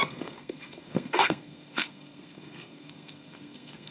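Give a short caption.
Small dogs scuffling over plush toys on a hardwood floor.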